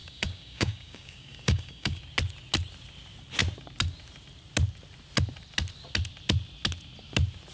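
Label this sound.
hatchet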